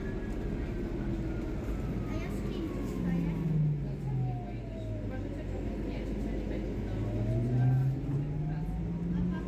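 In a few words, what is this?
bus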